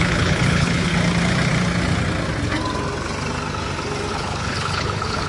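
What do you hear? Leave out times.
Diesel engines of farm tractors and a backhoe loader running steadily.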